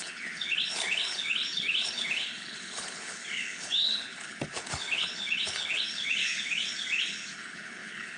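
Birdsong: a bird gives a quick run of repeated chirps, then a single call, then another run of chirps, over a steady background hiss. Two sharp clicks come just before the middle.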